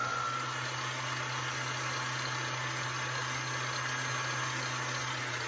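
Electric mixer running steadily as it beats confectioners' sugar into a cream cheese and butter frosting, then starting to wind down as it is switched off at the very end.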